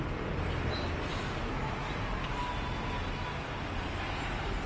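Street traffic: a motor vehicle's engine running close by as a steady low rumble over general city-street noise.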